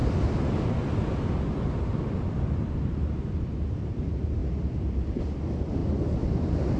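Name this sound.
ocean surf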